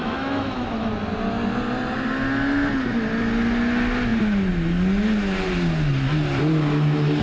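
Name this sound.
race car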